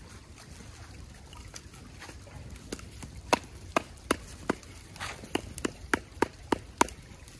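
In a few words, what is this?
knocking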